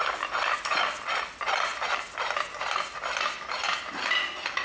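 Threaded galvanised steel pipe being spun by hand into the threaded head of a Bessey pipe clamp: a quick run of light metal-on-metal scrapes and clinks as the threads turn, a few a second.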